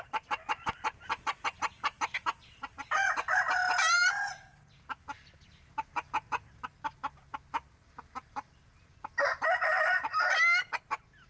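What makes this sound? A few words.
chicken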